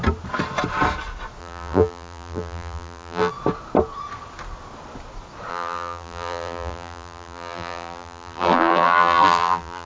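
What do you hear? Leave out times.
Wooden boards knocking and clattering as they are set down and shifted across log supports.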